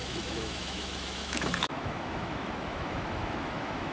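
A vehicle engine idling with a steady low hum, a few sharp clicks, then an abrupt change about two seconds in to a steady rushing noise.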